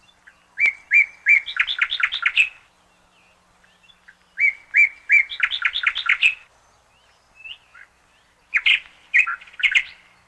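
A bird singing: a phrase of a few even notes followed by a quick run of higher notes, given twice, then a shorter phrase near the end.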